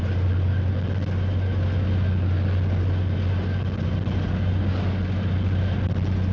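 Steady, loud running noise inside the cab of a Henschel diesel locomotive at speed: a constant low drone from the engine under an even rush of wheel and track noise.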